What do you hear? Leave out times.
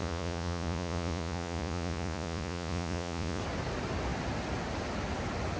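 Fukiware Falls, a broad curving waterfall, with its river running fast over the bedrock: a loud, steady rush of water.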